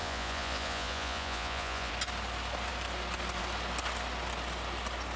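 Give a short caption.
Steady hiss of rain falling.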